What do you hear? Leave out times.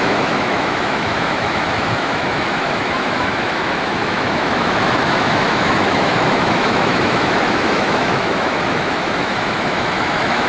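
Sea surf breaking and washing on the shore: a steady rush of water that swells slightly now and then.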